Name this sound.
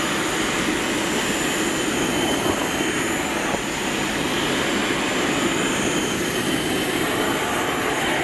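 pneumatic vacuum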